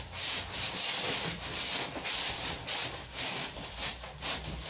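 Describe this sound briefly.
Leather-soled shoes sliding and scuffing on a hardwood floor in quick shuffling steps.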